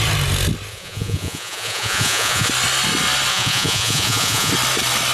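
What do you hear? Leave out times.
Three-wheeled ATV engine running as it is ridden through snow, its pitch rising and falling with the throttle.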